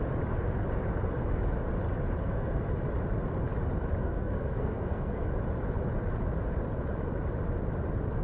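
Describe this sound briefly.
Steady, even low rumble of outdoor beach ambience, with no distinct events.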